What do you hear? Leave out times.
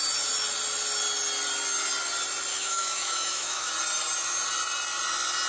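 Handheld circular saw running and cutting a long angled ramp along a wooden board, the motor pitch sagging slightly under the load of the cut.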